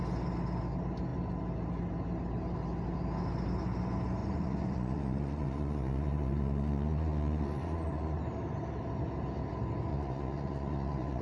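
Road vehicle engine and road noise while driving on a highway, a steady drone throughout. A thin high whine rises slowly from about a third of the way in, then falls away about two-thirds through as the deep engine drone drops off.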